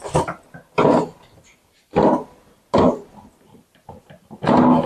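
Screwdriver working the screws out of a plastic room heater's side cover: a handful of short separate knocks and clicks, roughly one a second.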